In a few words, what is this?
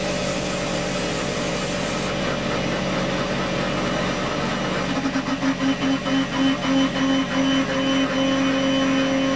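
CNC mill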